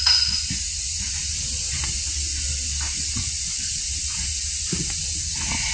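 Steady hiss with a few faint, light knocks.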